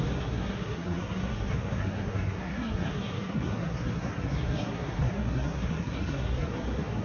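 Wind rumbling on the microphone, with a few faint bird chirps about halfway through.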